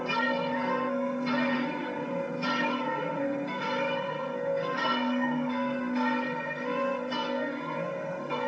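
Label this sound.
church bell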